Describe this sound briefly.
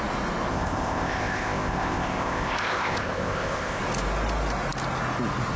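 Steady car and road traffic noise.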